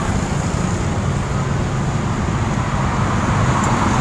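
Street traffic: a steady low engine hum as motorcycles and cars pass along the road.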